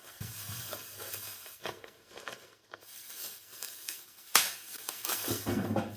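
Plastic produce bags crinkling and a brown paper bag rustling as potatoes are handled and dropped into the paper bag. There is a sharp crackle about four and a half seconds in, followed by dull thuds of potatoes landing in the bag.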